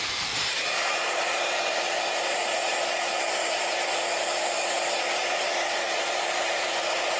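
iTeraCare terahertz wand running, its built-in fan blowing warm air with a steady hair-dryer-like whoosh and a constant hum. The sound grows fuller and louder about half a second in and then holds steady.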